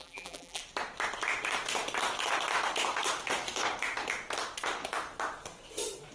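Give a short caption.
Audience applauding.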